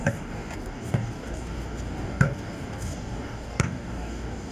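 A basketball bouncing on a concrete court: five sharp thuds about a second apart, unevenly spaced.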